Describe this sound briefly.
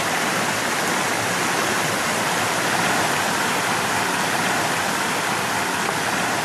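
Creek water rushing and splashing over rocks in a small cascade, a steady, even rush.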